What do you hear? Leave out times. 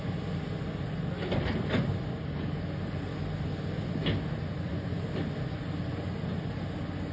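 Kobelco SK380 HD hydraulic excavator at work loading a dump truck: a steady diesel engine hum, with several sharp clanks and thuds of the bucket and rock scattered through.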